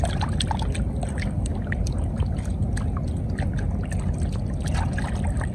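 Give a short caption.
A crowd of catfish thrashing in shallow muddy water.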